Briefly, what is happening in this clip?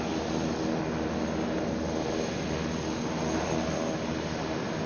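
Aircraft engine running steadily at a constant pitch, with a thin high whine above the low hum.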